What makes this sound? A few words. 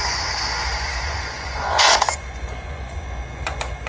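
DVD player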